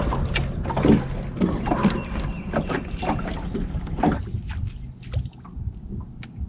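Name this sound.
wind and water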